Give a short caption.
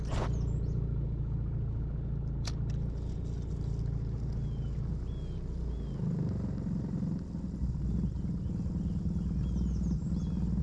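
Boat motor running steadily with a low drone.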